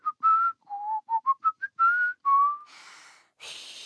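A man whistles a short tune: about a dozen quick, clear notes stepping up and down over roughly three seconds. Then comes a faint breathy blowing with no note, a child trying and failing to whistle.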